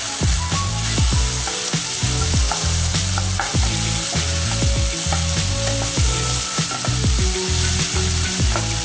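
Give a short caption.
Chopped onion, carrot, capsicum and tomato sizzling in ghee in a non-stick kadhai, stirred steadily with a spatula that scrapes and taps against the pan, frying until the tomato skins soften.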